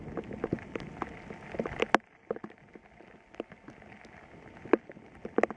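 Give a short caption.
Heavy thunderstorm downpour: a steady hiss of rain with many sharp, irregular ticks of drops striking close by.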